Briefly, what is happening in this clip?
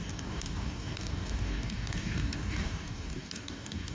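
Fire in a fire pit crackling, with sharp, irregular snaps and pops over a steady low rumble.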